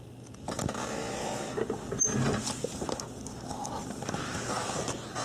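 Rustling and handling noise with scattered clicks and knocks as the camera is carried across the room, over a faint steady low hum.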